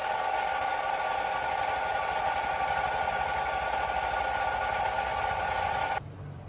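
Wood lathe running while a hand-held chisel cuts into the spinning wooden workpiece: a steady whine over a dense hiss of cutting. It cuts off suddenly about five and a half seconds in, leaving a much quieter background.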